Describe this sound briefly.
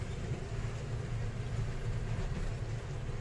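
Steady engine and road noise heard from inside a moving vehicle, mostly low-pitched and unbroken.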